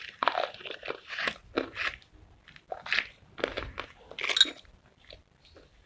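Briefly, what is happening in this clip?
Slate pencils being bitten and chewed close to the microphone: sharp crisp snaps and crunching in an irregular run.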